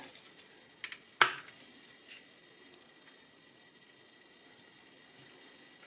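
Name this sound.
plastic clip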